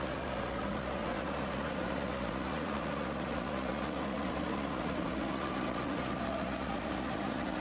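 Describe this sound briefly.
JCB backhoe loader's diesel engine running hard and steadily as the front bucket pushes soil, its note shifting as the revs change.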